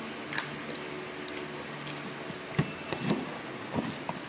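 A metal spoon clicks against a balot's eggshell, then wet chewing and mouth sounds as a mouthful of balot is eaten.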